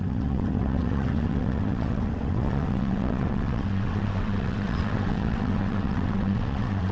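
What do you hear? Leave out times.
Motorboat engine running steadily under a rush of water and wind noise.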